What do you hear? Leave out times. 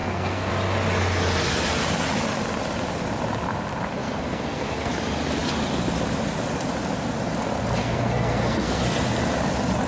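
Tatra T3 trams running along street track, a steady rumble of wheels and motors mixed with street traffic.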